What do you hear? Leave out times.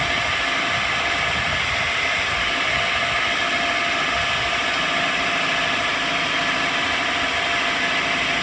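Sandvik DT820 twin-boom drilling jumbo running steadily.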